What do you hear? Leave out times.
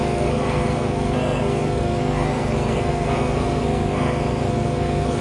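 Aquarium pump running, a steady hum of several fixed tones with a faint wash of moving water over it.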